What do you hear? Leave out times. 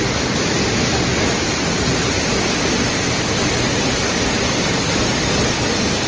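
Waterfall pouring onto rocks: a steady rush of falling water, starting abruptly after a moment's silence.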